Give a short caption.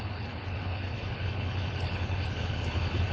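Seoul subway electric train approaching and running past close by, its VVVF traction inverter giving steady whining tones over a low hum.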